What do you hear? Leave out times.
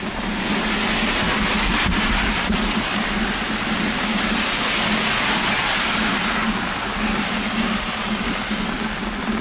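A car passing on a wet road, its tyres hissing on the water.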